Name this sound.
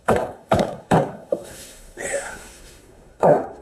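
wood knocking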